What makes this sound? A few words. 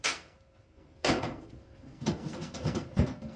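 drill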